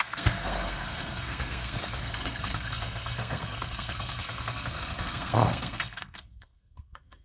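Stihl strimmer engine running steadily while its carburettor mixture screw is turned, then dying away about five and a half seconds in, after a short louder blip; the strimmer has a bogging fault and is being tuned. A few faint clicks follow.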